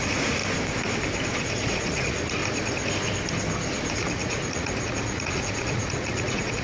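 Steady background hiss with faint, irregular light clicks: fingertip taps and swipes on a smartphone's glass touchscreen.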